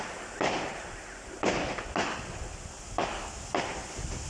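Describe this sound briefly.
Aerial fireworks bursting.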